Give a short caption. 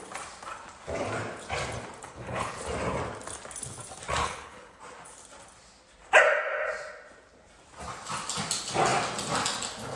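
Dogs barking at irregular intervals.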